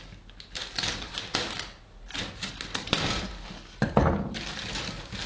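Clear plastic bag crinkling as it is opened and handled, with the plastic sprues of a model kit clattering against each other inside, and a couple of sharper knocks in the second half.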